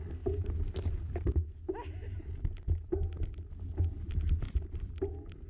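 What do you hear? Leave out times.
Mountain bike ridden fast over a rough, muddy grass track, heard from a camera on the bike or rider: a steady rumble of wind on the microphone, with frequent clicks and knocks as the bike rattles over bumps.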